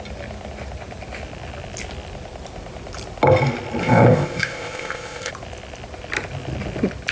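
A person eating a tostada, with scattered small crunches and clicks of chewing over a steady low room hum. A brief vocal sound, voiced with her mouth full, comes about three seconds in and is the loudest part.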